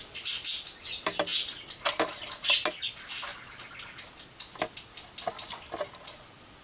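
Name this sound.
rustling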